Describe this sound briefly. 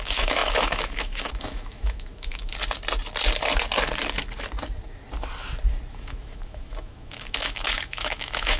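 Foil wrappers of Panini Elite Extra Edition baseball card packs crinkling and tearing as packs are ripped open, with the cards inside shuffled and flipped through by hand.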